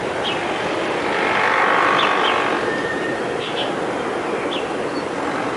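Steady outdoor background noise with a few short, high bird chirps scattered through it. A broad swell of noise rises and fades about one and a half seconds in.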